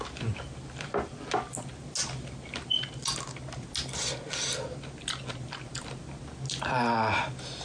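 Close-up chewing and biting of fresh strawberries, with wet mouth clicks and small crunches. About seven seconds in comes a short voiced sound from the eater, falling in pitch.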